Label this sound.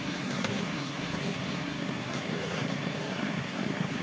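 engine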